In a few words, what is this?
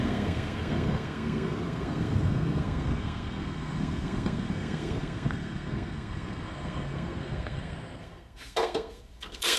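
traffic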